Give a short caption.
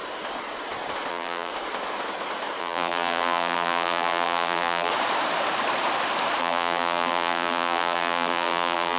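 Shallow mountain stream, running low, with water rushing and splashing over rocks in riffles as a steady rush.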